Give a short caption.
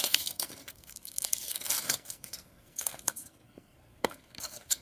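Foil wrapper of a chocolate surprise egg crinkling and tearing in irregular bursts as it is peeled off by hand.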